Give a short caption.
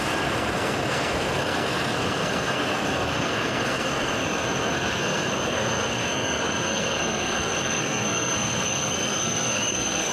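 E7/W7-series Shinkansen train moving slowly along a station platform: a steady, loud running noise with a high whine held on a constant pitch.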